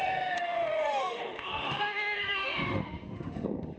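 Several men shouting long, drawn-out calls on the pitch, their voices overlapping: one long shout runs through the first second and a half, and a second follows until about three seconds in.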